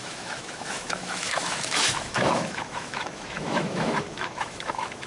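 Red panda calls: a run of short, irregular calls mixed with sharp clicks, busiest around the middle.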